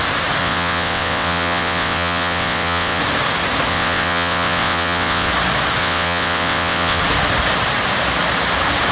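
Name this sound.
rain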